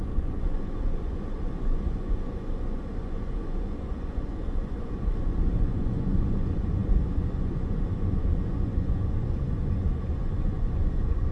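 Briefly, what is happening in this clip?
Road and engine noise inside a moving car's cabin.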